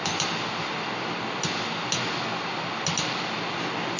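About six faint, sharp computer clicks spread over near silence, some in quick pairs, from working the computer's keys and mouse.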